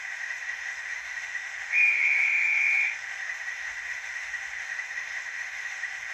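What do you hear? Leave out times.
Sound decoder of a Fleischmann N-gauge DR class 112 (V100) diesel model running its engine idle sound through the small onboard speaker.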